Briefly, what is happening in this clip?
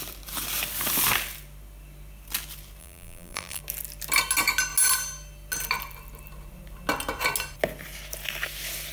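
Metal utensils, a measuring spoon and a fork, clinking and scraping against a mixing bowl as crumbly cookie dough is stirred, in uneven bursts.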